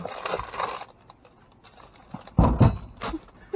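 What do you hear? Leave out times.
Plastic bags and discarded produce rustling and crinkling in several bouts as they are poked and shifted with a stick in a dumpster.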